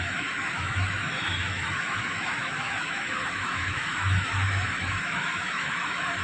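Steady background hiss of room tone, with a few faint low bumps now and then.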